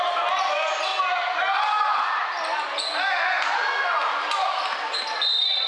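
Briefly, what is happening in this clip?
Basketball game in a large sports hall: indistinct voices of boys calling out on court, with the ball bouncing, all echoing in the hall.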